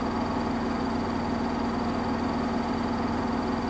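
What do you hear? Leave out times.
Samsung Eco Bubble front-loading washing machine running its quick wash cycle with a steady, unchanging hum.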